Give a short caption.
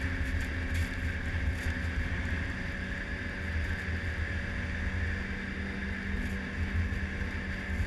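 Yamaha snowmobile engine running at a steady cruising speed.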